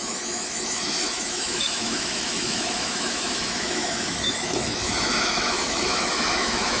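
Hot air rework station blowing a steady hiss over a laptop motherboard, heating the solder to lift off a shorted MOSFET. A single sharp click about four and a half seconds in.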